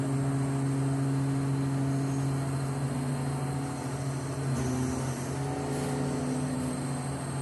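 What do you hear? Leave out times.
Mobile crane's diesel engine running steadily under load while hoisting, heard from inside the cab.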